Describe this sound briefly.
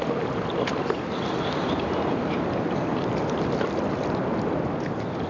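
Steady wash of sea water and surf noise, with wind rumbling on the microphone.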